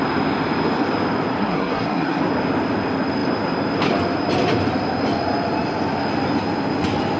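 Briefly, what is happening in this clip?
Articulated low-floor tram passing close.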